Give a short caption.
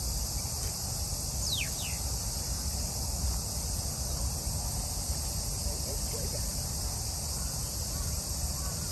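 Steady insect chorus, crickets.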